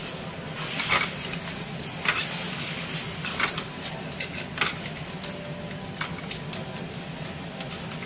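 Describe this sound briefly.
Seafood and pasta sizzling in a metal frying pan over a gas flame.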